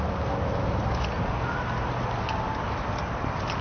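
Footsteps on asphalt, slow, about one step every second and a bit, over a steady low outdoor rumble.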